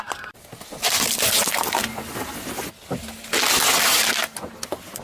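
A car tyre rolling over small brittle objects and crushing them. Several sharp cracks come first, then two loud stretches of crunching and breaking, about half a second in and about three and a half seconds in.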